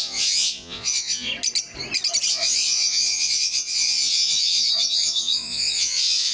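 African lovebirds chattering: a dense, continuous run of rapid high-pitched chirps and squeaks, with brief lulls about a half and one and a half seconds in.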